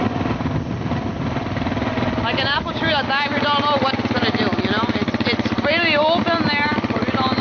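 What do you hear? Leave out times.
Car engine and road noise heard from inside the cabin while driving, a steady drone throughout.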